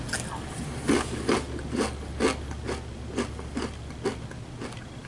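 A man chewing a kettle-cooked potato chip: a run of faint, crisp crunches about twice a second, getting fainter toward the end as the chip is chewed down.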